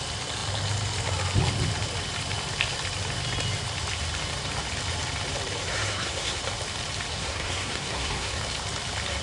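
Ornamental fountain jetting water from a twin-fish sculpture, spraying and splashing steadily into a shallow pool.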